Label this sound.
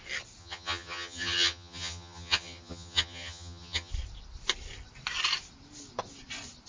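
insects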